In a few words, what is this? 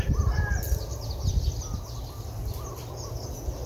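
rooster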